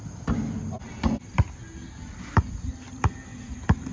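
A basketball being dribbled on a concrete driveway: about six sharp bounces, settling into roughly one every two-thirds of a second.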